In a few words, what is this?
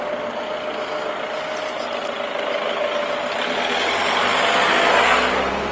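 vehicle engine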